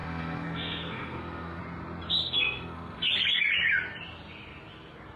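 Red-whiskered bulbul calling in short chirps, the loudest a brief warbling phrase about three seconds in that falls in pitch.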